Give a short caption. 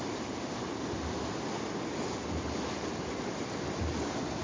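A river in spate: fast, muddy floodwater rushing and churning, breaking in foamy waves against a concrete edge, a steady loud rush of water.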